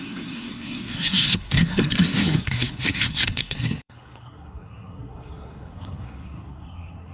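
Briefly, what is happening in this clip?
Wild turkey yelping.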